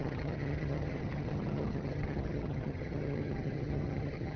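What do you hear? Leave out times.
A kart engine running hard, heard close up from on board with heavy rumble on the microphone.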